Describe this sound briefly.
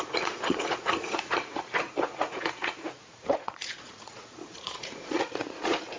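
Close-miked biting and chewing of food, starting with a bite into a grilled kielbasa sausage: a steady run of crisp mouth clicks and crunches.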